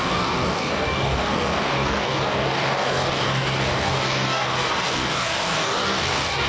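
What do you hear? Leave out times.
Lockheed C-130E Hercules's four Allison T56 turboprop engines running as it taxis.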